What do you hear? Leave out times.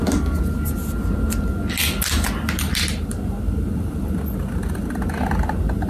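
Plastic caps of Posca paint markers clicking shut and pulling off.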